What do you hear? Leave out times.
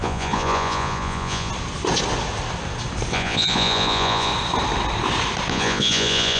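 Tennis rally on a hard court inside a dome.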